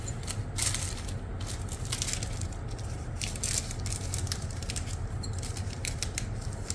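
Light, irregular clicks and rustles of plastic model-kit sprues and their plastic bags being handled, over a steady low hum.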